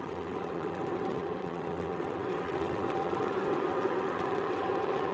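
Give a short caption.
Car engine and tyre noise inside the cabin.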